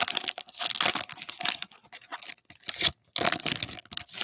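Plastic wrapper of an NBA Hoops trading card pack being torn open and crinkled, in several short bursts of tearing and rustling with brief pauses between them.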